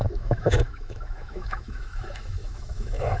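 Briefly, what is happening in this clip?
Sea water heard through an action camera held just below the surface: a steady low, muffled rumble with gurgling and sharp clicks and knocks.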